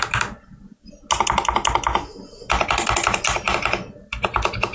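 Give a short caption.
Fast typing on a Mountain Everest Max mechanical keyboard with lubed Cherry MX Speed Silver linear switches and doubleshot PBT pudding keycaps.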